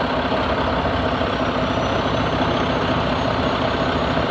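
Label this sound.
diesel engine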